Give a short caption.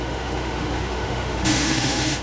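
Mobile crane truck's diesel engine idling steadily.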